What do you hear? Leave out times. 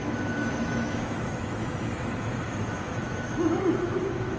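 Small electric motor and propeller of a Hobbyzone Champ RC plane buzzing steadily as it takes off and flies.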